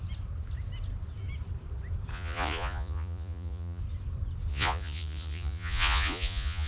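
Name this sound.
fish splash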